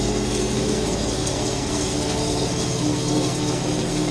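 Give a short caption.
Kioti compact tractor's diesel engine running steadily as it drags a chain harrow over loose soil, with a continuous metallic rattle from the harrow's chains.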